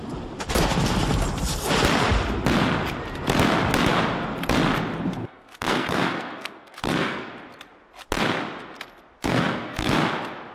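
Gunfire in a firefight. Dense, overlapping shots at first thin out to single rifle shots about a second apart, each with a long echoing tail, and the shooting stops near the end.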